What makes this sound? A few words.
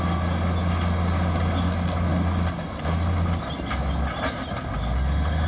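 diesel engine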